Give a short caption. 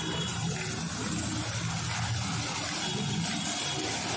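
Drops of gram-flour (besan) batter sizzling as they fry in hot groundnut oil for boondi. The sizzle grows steadily louder as more drops fall into the oil.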